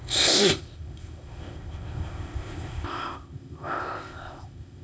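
A woman's short, loud, breathy vocal exhalation, falling in pitch, about half a second in, followed by two soft breaths about 3 and 4 seconds in.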